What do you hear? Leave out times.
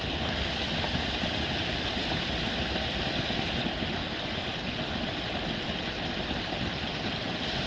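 Small garden waterfall splashing steadily over rocks into a shallow pool.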